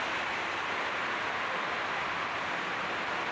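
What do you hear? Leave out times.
Steady, loud rushing noise of urban transport, with no single event standing out.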